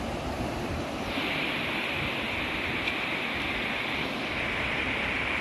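Shallow river rushing over rocks and small rapids: a steady rushing noise. There is a single brief tick about two and a half seconds in.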